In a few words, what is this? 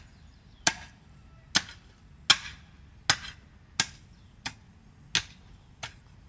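hoe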